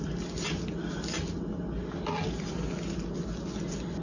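Kitchen scissors snipping fresh rose petals, a few soft snips spaced about a second apart.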